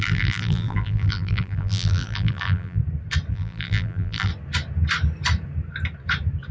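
Irregular light clicks and ticks, a few a second, as the oil drain plug is turned in by hand on the oil pan, over a low steady hum.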